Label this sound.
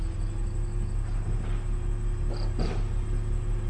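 rumble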